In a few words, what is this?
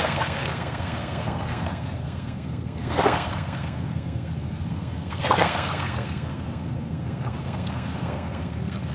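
ocean waves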